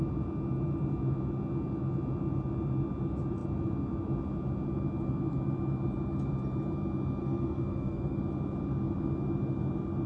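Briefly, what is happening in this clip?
Steady cabin noise inside a Boeing 737 MAX 9 airliner with its CFM LEAP-1B engines running evenly. A loud low hum carries a few steady tones above it, with no change in pitch or level.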